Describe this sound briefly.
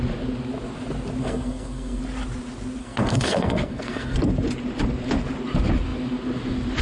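Angry European hornets buzzing around their disturbed nest, a steady hum, with several knocks and rustles from climbing and handling at the wall.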